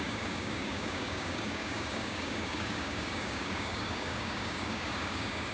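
Steady low hum and hiss of a car idling close by, engine and air conditioning running.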